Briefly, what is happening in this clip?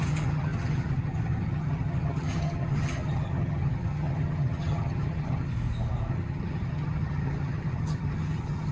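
A London bus engine running with a steady low drone, with occasional knocks and rattles.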